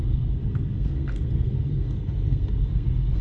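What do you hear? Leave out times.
A person chewing soft bread, with faint scattered mouth clicks, over a steady low rumble.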